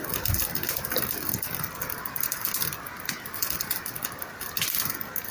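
Small wood campfire crackling faintly with irregular sharp ticks and pops, after a brief low thump at the very start.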